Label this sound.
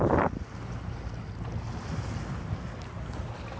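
wind noise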